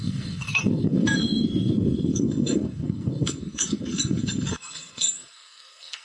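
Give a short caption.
Scattered high, glassy pings and clinks from freshly wood-fired glazed pots, typical of glaze crazing as the pots cool.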